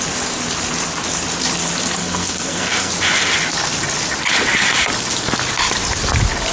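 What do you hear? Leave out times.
Water dripping from a rock overhang, scattered drops over a steady hiss.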